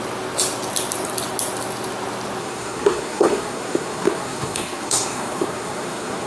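Close-up eating sounds: mouth smacks and chewing clicks, with a plastic-gloved hand picking at food on a plate, as about nine short, sharp clicks scattered at irregular intervals.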